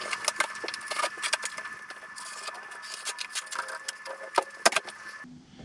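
Cardboard shipping box being pulled open by hand: scratchy rustling and crackling of the cardboard, with a couple of sharper snaps about four and a half seconds in.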